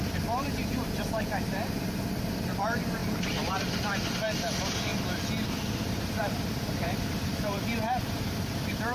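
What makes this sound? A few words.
air compressor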